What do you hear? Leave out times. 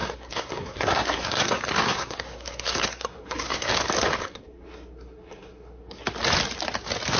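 Doritos tortilla chips being bitten and crunched close to the microphone, mixed with the crinkling of the foil chip bag being handled.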